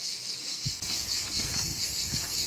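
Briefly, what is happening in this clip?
Cicadas in the pines buzzing in a continuous chorus, a high, rapidly pulsing drone. Scattered footsteps on the path.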